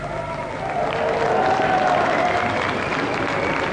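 Concert audience applauding, with a few voices calling out; the clapping swells about one and a half seconds in.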